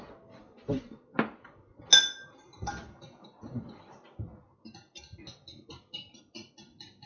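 A fork stirring a liquid mixture in a small glass jug: a few separate knocks and ringing clinks, then from about halfway a quick, even run of clinks, about four or five a second, as the fork beats against the glass.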